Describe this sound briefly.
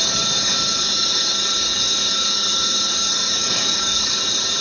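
Alloyd rotary blister sealer running: a steady, unchanging machine hum and hiss with a constant high whine.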